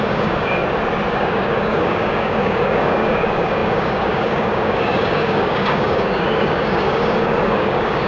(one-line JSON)
{"title": "Shannonbridge, Central Termoelèctrica", "date": "2009-07-14 23:34:00", "description": "Peat-Fired Power Station at night", "latitude": "53.28", "longitude": "-8.05", "altitude": "37", "timezone": "Europe/Dublin"}